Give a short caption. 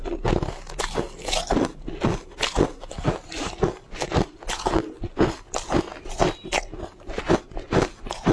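Coloured ice blocks being bitten and chewed.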